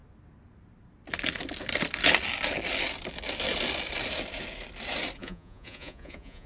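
A brown paper envelope being opened, its paper crackling and tearing steadily for about four seconds, then a few scattered crinkles.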